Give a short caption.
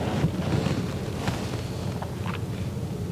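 Low steady room noise with faint scratches and a few light ticks from watercolor brushes working on paper.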